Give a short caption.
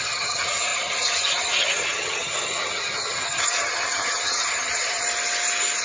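ATEnge TAD07 electric air duster running continuously, its fan giving a steady rush of air with a thin, steady motor whine, a sound comparable to a hair dryer.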